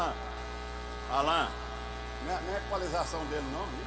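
Steady electrical mains hum, with faint voices talking in short snatches about one and a half seconds in and again near the end.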